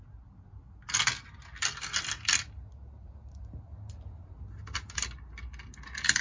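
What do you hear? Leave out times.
Clicking and rattling of hard plastic marble-run pieces.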